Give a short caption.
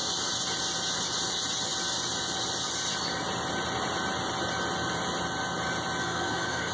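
Metal lathe running at a steady speed, a continuous mechanical hum with a faint steady whine, while a dial indicator checks how true the case runs in the chuck.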